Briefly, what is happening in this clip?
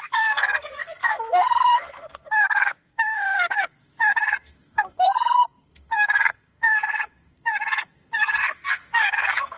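Turkey toms gobbling over and over.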